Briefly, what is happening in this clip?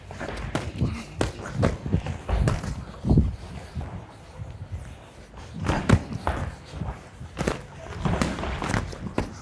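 Boxing gloves landing on gloves and guarding arms in light sparring: a string of irregular sharp thuds, at times two or three in quick succession.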